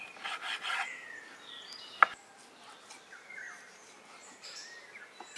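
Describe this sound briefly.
Kitchen knife cutting through raw meat on a wooden cutting board: scattered short taps and scrapes as the blade meets the board.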